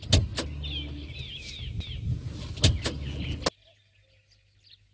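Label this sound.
car door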